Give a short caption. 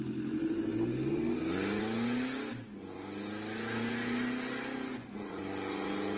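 Mitsubishi Pajero Sport's engine accelerating hard through an aftermarket stainless full-system exhaust with a valvetronic valve.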